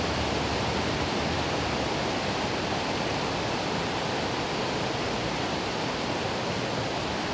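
Water pouring over a river weir, a steady, even rush with no change throughout.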